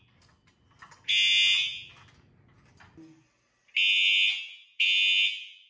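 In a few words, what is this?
fire alarm horn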